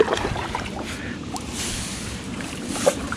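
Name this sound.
kayak paddle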